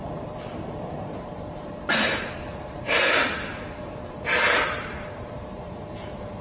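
A man's three sharp, forceful breaths of exertion, a little over a second apart, as he does hanging leg raises from a pull-up bar.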